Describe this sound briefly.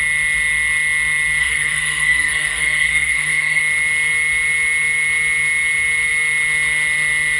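Air rushing past a HobbyKing Phoenix 2 m glider in an unpowered glide, with whistling tones that rise and fall.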